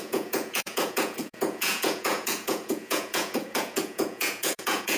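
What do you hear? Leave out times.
Pestle pounding cardamom pods in a small steel mortar cup.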